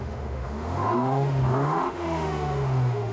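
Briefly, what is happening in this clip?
BMW Z4 roadster engine through its sports exhaust.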